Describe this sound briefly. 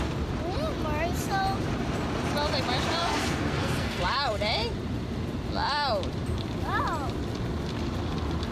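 Automatic car wash heard from inside the car: a steady rush of water spray and cloth brushes rubbing over the windows and body.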